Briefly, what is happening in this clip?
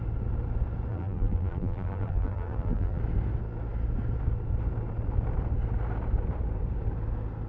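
Motorcycle engine running steadily at an even pace, mixed with wind and road rumble, heard from a camera mounted on the bike.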